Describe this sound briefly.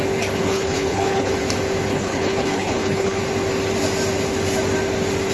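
Refrigerated meat display counter humming steadily, with a constant mid-pitched tone over a low hum; a few faint clicks.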